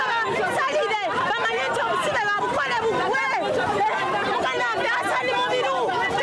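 Crowd of voices talking and shouting at once, with one woman's voice loud and close over the chatter.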